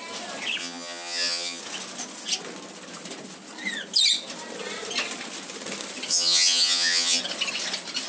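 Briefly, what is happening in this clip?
Budgerigars flapping and fluttering their wings as they fly on and off a hand, with scattered sharp clicks and brief chirps.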